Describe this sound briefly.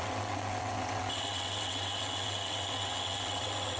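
A few light metal clinks as steel lathe chuck jaws are handled.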